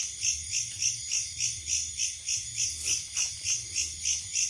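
Insect chorus chirring steadily in even pulses, about four a second, with a faint low hum underneath.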